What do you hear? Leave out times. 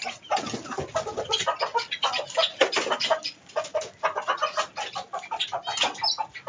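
A flock of budgerigars chattering and chirping rapidly and without a break, mixed with other aviary birds.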